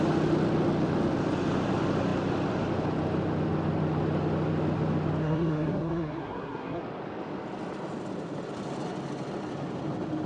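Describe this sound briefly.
Christ Varius car wash brushes turning against the car body with water spraying on the glass, heard from inside the car as a loud, steady wash over a mechanical hum.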